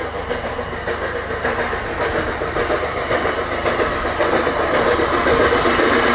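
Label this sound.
steam locomotive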